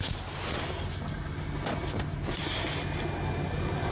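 Steady low hum of a car heard from inside the cabin, with several sharp clicks and knocks, the loudest just after the start.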